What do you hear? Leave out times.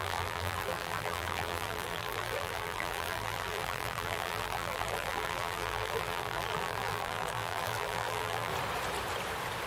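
Small brook in flood after a storm, its muddy floodwater rushing steadily through the channel and over the banks.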